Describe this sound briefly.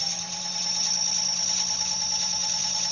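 Hoverboard hub motor spinning a rewired 18-pole washing-machine motor that is being run as a generator.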